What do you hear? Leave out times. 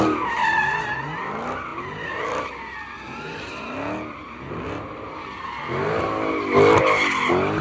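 A car doing donuts, its tires squealing in a wavering pitch while the engine revs up and down over and over as it slides in circles.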